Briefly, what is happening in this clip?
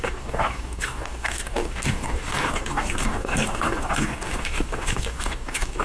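Close-miked eating sounds of a person eating pork kimchi stew: a quick, irregular run of wet chewing and lip smacks, mixed with small clicks of the spoon and chopsticks against the pot and bowl.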